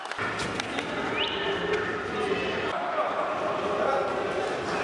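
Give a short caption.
Indoor mini-football game in a sports hall: players shouting and calling to each other over the thuds of the ball being kicked, all echoing in the hall.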